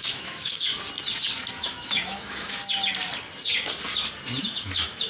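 Chicks peeping: a run of short, high, falling peeps, about two a second.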